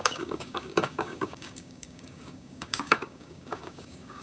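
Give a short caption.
Phillips screwdriver backing screws out of the back of a Bosch Digifant ECU's metal case, with scattered faint, irregular clicks and light knocks from the tip and the handled case.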